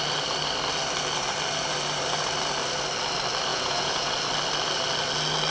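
Electric hand blender with a chopper bowl running steadily, grinding ground peanuts, sesame seeds and honey into a compact paste; a steady motor whine with a low hum.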